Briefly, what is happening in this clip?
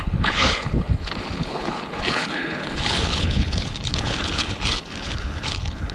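Plastic bag crinkling and rustling as it is handled and opened, with wind rumbling on the microphone.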